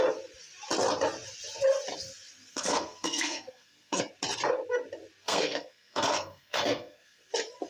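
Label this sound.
ladle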